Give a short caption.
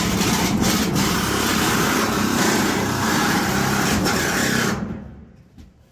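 Electric jigsaw cutting a circle through a corrugated metal sheet, running loud and steady.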